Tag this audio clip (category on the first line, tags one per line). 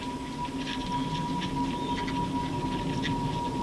Soundscapes > Nature
artistic-intervention
data-to-sound
Dendrophone
modified-soundscape
phenological-recording
raspberry-pi
sound-installation
weather-data